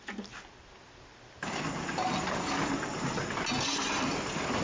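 Quarry Hunslet narrow-gauge steam locomotives in steam: faint at first, then a second and a half in a loud, steady hiss of escaping steam, surging louder about four seconds in.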